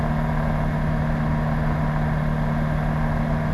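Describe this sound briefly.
PS-28 Cruiser light aircraft's Rotax 912 engine and propeller running at a steady speed, a constant drone that holds one pitch throughout.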